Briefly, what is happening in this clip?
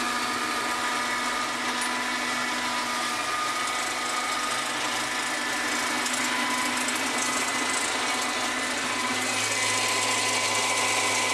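Tractor engine and the PTO-driven flail rotor of a Hayes 2.4 m flail mower running steadily while cutting thick, long wetland grass, with a steady hum of several tones.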